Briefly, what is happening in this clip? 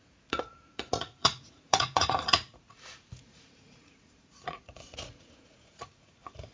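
Irregular clicks, taps and light scrapes of small metal parts being handled.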